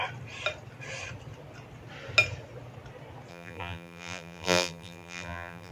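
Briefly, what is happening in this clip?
Metal fork and spoon clinking and scraping against a plate of noodle soup as noodles are picked up, with soft eating sounds between.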